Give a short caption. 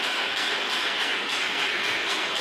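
An automatic ring welding machine runs with a steady hissing, crackling welding arc and rapid ticking.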